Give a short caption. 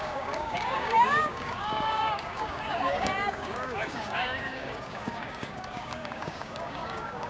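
Several voices shouting and calling out at once from players and people on the sidelines of a soccer match, overlapping so that no words are clear.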